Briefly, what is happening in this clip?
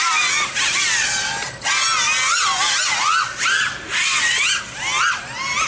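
FPV racing quadcopter's brushless motors whining in flight, the pitch sliding up and down rapidly with each throttle punch and turn, with a slight whistle. The motors sound crisp, with no oscillation from the freshly tuned gyro filters.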